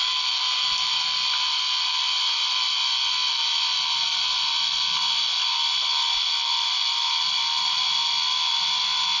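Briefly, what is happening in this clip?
A working laptop.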